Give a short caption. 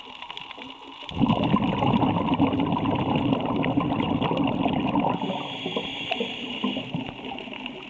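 A scuba diver breathing through a regulator underwater.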